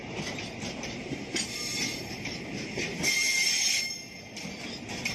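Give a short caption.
Freight train of LPG tank wagons rolling past on curved track.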